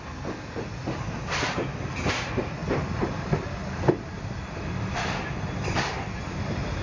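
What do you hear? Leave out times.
Soviet LV-class steam locomotive approaching and passing close by: a low rumble that builds.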